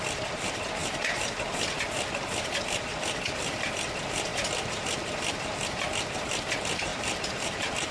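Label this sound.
stationary engine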